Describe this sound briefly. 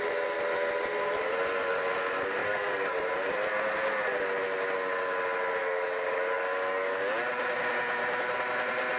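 Two-cylinder two-stroke snowmobile engine running steadily, with its coolant hoses looped and no cooler, the head near 300 degrees.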